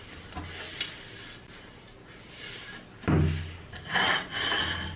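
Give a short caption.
Rusty 1955 Muratori copper hand-pump sprayer handled on a wooden tabletop.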